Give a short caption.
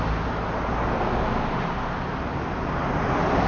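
Road traffic: several cars pass one after another, their tyre and engine noise swelling and fading.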